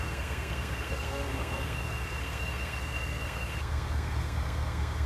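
Steady hiss of heavy rain and running water over the low, even hum of an idling vehicle engine. A thin high whine stops about three and a half seconds in.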